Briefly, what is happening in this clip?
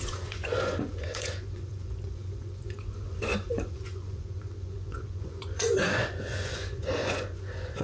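Scattered small knocks, creaks and scuffs of a solid rubber tyre being forced onto a Xiaomi M365 scooter's metal wheel rim by hand and foot.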